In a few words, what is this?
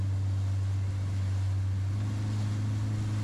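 boat engine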